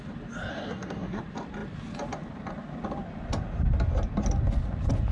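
Small metal clicks and clinks as a leaf spring's fish plate and U-bolt hardware are handled and fitted by hand. Duller low knocks and rustling join in from about three and a half seconds in.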